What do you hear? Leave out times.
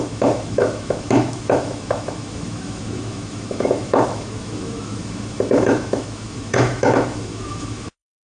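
Steel seal-carving knife cutting into the face of a stone seal: short scratchy strokes in quick clusters of several.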